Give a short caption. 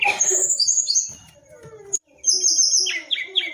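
Brown-chested jungle flycatcher singing.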